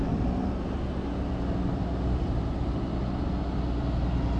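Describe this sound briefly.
Fendt tractor's diesel engine running under load, its pitch rising and falling as it pushes and packs corn silage on the pile.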